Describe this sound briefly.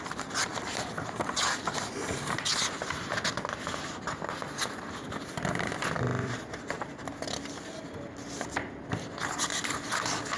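Sheets of printed paper rustling and crinkling as they are handled, with scattered small clicks and scrapes.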